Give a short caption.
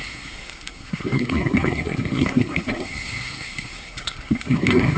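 Scuba regulator exhaust bubbles from a diver's breathing, heard underwater.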